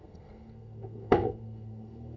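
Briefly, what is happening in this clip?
A fabric grass catcher is handled and emptied into a plastic wheelie bin: light rustling and small knocks.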